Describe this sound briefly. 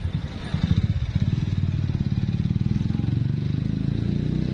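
Motorcycle engine heard from the rider's seat while riding along a street.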